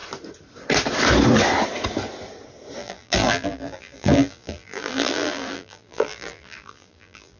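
A cardboard gift box handled and opened by hand. It starts with a scraping slide, then comes a run of sharp knocks and flaps from the box and its lid, the loudest about a second in, followed by quieter paper rustling.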